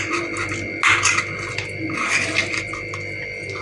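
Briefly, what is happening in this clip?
A metal spoon scraping and clinking against a stainless-steel idli plate as steamed egg cakes are prised out of its moulds: several sharp clinks.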